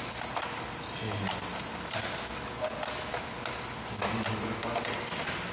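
Short sharp plastic clicks and taps at irregular intervals, about one or two a second, as small parts are handled and pressed into stacked black plastic trays by hand.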